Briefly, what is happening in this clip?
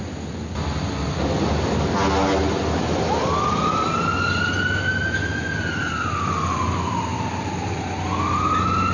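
Fire truck siren wailing over a low engine rumble.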